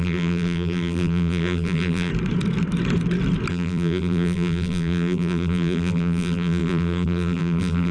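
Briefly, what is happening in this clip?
Steady wind rush on the microphone of a bike-mounted action camera, mixed with tyre hum from a road bike rolling on tarmac at speed.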